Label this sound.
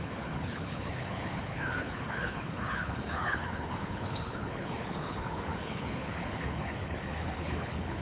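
bird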